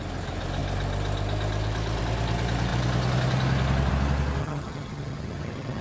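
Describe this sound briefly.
A motor vehicle's engine running.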